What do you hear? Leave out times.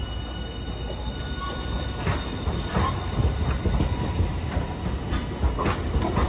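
Low-floor Hiroshima Electric Railway tram running past on the tram tracks, with a steady low rumble.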